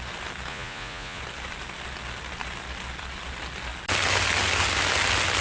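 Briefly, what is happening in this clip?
Heavy rain pattering on a tent fly, heard from inside the tent.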